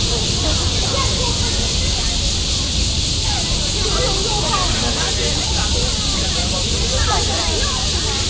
Zhoushan Rd., Da’an Dist., Taipei City - Walking in the university
Walking in the university, Visitor, Cicadas cry